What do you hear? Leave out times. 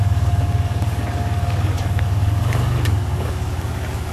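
Lifted pickup truck's engine running low and slow under load as it crawls over granite boulders, its note swelling and easing with the throttle. A thin steady whine runs through it, and there are scattered knocks of tyres and chassis against rock.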